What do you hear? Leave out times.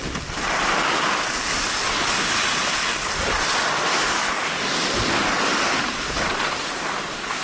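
Skis sliding and scraping over snow on a downhill run, with wind rushing over the microphone.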